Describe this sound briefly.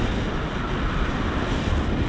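Airflow rushing over an action camera's microphone during a tandem paraglider flight: a loud, steady wind roar.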